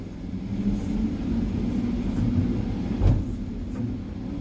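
Hydraulic excavator's diesel engine working under load, heard from inside the operator's cab. It grows louder over the first second, and there is a heavy thud a little over three seconds in.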